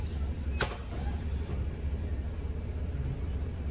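ADL Enviro200 MMC single-deck bus running, heard from inside: a steady low engine and road rumble, with one sharp knock or rattle a little under a second in.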